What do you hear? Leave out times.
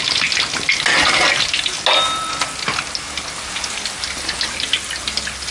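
Pork frying in hot oil for crispy pork, sizzling with crackles and pops in three stretches, with quieter gaps between them broken by a few sharp clicks.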